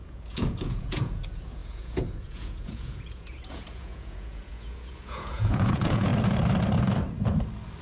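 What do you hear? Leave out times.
Pruned branches and green fronds crackling and snapping as they are worked and packed down in a trailer.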